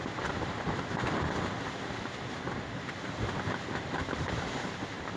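Strong wind buffeting the microphone, with a large piece of fabric flapping and snapping in the gusts. The gusts are loudest about a second in.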